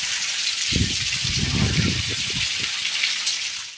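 Heavy monsoon rain falling steadily as a fine hiss, with low, irregular rumbles of strong wind buffeting the microphone from about a second in. The sound fades out near the end.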